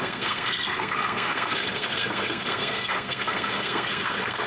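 Loose mixed coins clattering in the tray of a Coinstar coin-counting kiosk as a hand pushes them in, with a steady rattle as the machine takes them in.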